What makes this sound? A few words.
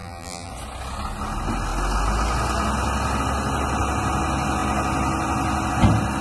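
dump truck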